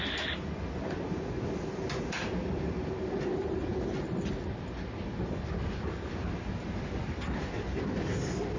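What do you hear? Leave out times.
SEPTA Regional Rail commuter car running along the track, heard inside the car: a steady low rumble of wheels on rail with sharp clacks.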